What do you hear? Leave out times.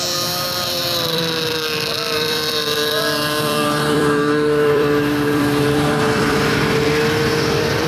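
Several vintage two-stroke snowmobile engines running as the sleds drive past one after another.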